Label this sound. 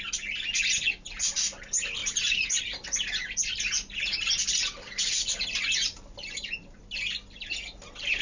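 budgerigar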